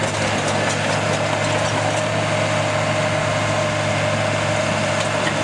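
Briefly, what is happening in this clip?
Caterpillar 953B track loader's diesel engine running at a steady low speed, its note unchanging.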